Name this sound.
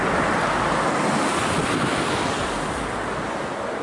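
ocean waves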